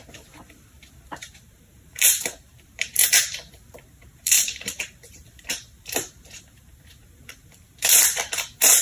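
A plastic card-pack wrapper being crinkled and torn open, in a series of short crackling bursts with the loudest near the end.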